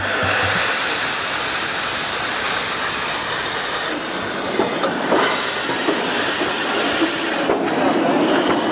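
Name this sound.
steam locomotive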